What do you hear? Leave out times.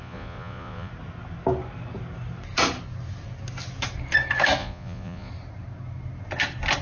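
Scattered sharp knocks and clicks, about eight in all, over a steady low hum, as shoes are handled and put on in a small tiled entryway by the front door.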